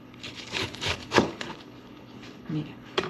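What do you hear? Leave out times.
Chef's knife slicing a head of raw cabbage into thin shreds on a plastic cutting board: a string of irregular crisp cuts, each ending with the blade hitting the board.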